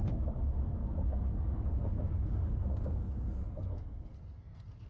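Road noise of a vehicle driving at highway speed: a loud, steady low rumble of engine and tyres that fades away about four seconds in.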